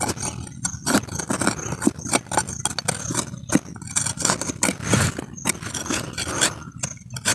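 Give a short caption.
A small hand tool and fingers scraping and digging through loose soil, a run of irregular scratches and small clicks.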